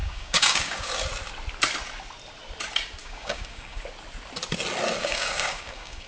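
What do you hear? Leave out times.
A shovel scraping and scooping loose soil out of a wheelbarrow and tipping it onto the ground.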